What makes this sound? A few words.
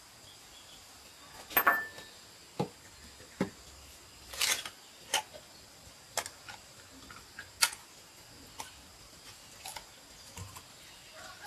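clicks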